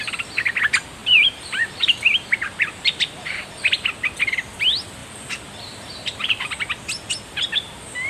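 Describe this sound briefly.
Bulbuls calling: a caged bird and a wild one at the cage trading quick, excited chirps.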